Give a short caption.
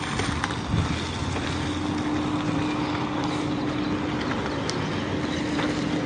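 A vehicle engine idling with a steady hum, under outdoor wind and handling noise.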